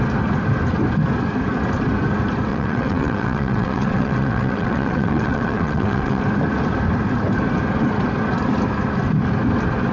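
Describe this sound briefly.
Car ferry's diesel engines running across the water: a steady low drone with a faint hum over it, and a few short knocks.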